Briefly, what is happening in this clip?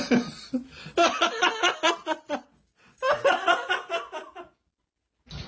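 A person laughing in runs of quick pulses, in two stretches with short silences between.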